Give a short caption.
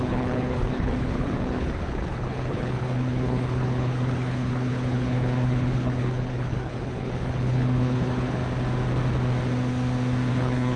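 Onboard audio of a Parkzone Radian motor glider in flight. Air rushes over the microphone, and the electric motor and propeller give a steady, even-pitched hum that drops out and comes back several times.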